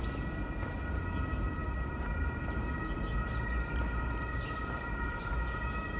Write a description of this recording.
The recording is a walk that starts at the location on the map but finishes 350m away amongst the buildings the other side of Alexandrinenstrasse. The path is covered with dry leaves of different colours and crosses one road. A helicopter flies over and sirens approach and then stop abruptly. I couldn't see the incident and don't know what was happening. Crows, a small flock of chattering sparrows and pigeons in flight are heard, particularly at the end.